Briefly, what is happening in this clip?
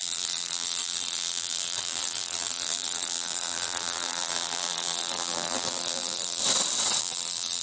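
Lawn sprinkler spraying water with a steady hiss, a husky biting and lapping at the spray.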